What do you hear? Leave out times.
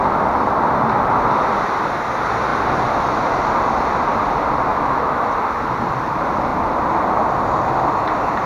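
Road traffic on the bridge overhead.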